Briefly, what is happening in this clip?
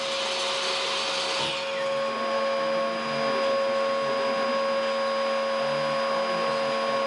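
Table saw and its vacuum dust extractor running with a steady whine.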